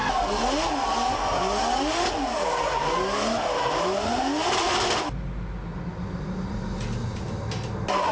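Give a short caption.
Drift cars sliding: engines revving up and down again and again over the screech of spinning, sliding tyres.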